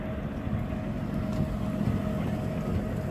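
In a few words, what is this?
engine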